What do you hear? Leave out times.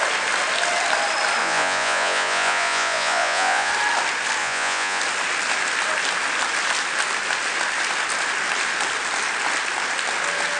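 Large audience applauding, with some cheers and calls over the clapping.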